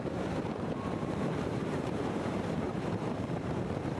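Speedboat running fast over open water: a steady rush of engine and water, with wind buffeting the microphone.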